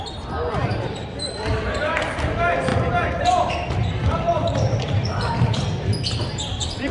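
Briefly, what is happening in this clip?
A basketball being dribbled and bouncing on a hardwood gym floor during live play, in irregular thuds. Voices of players, coaches and spectators call out over it throughout.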